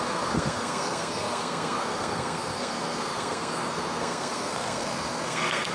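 Steady outdoor background: an even hiss with a faint thin high hum like insects, a soft knock about half a second in and a brief rustle near the end.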